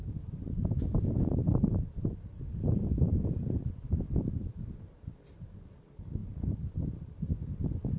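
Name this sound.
pencil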